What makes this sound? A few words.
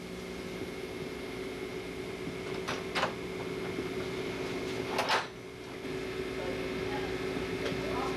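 child singing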